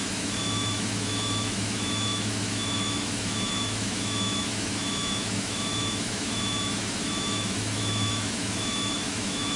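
Steady cabin drone of a Piper PA-32's six-cylinder piston engine and propeller in cruise: a constant low hum under an even rush of noise. A faint high tone pulses through it about one and a half times a second.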